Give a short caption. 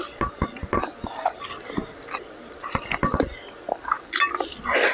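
Chewing of shell-on shrimp by mouth, with irregular wet clicks and crunches.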